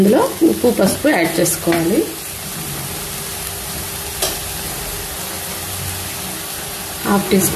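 Potato and onion mixture frying in an earthenware clay pan, scraped and stirred with a metal spatula at first, then left to sizzle with a low, steady hiss.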